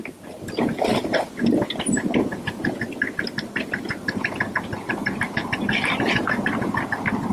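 Ride-on miniature live steam train running past, a quick run of regular clicks over a steady rolling rumble that gets busier about two and a half seconds in.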